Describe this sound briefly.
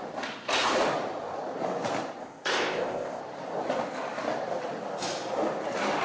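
Skateboard wheels rolling over the concrete of a pool-style bowl, a continuous rushing noise that swells and fades as the skater carves the walls.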